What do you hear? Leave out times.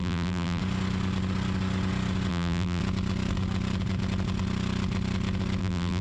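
John Deere 5039 D tractor's three-cylinder diesel engine held at full throttle while standing still, running steadily at high revs with no change in pitch.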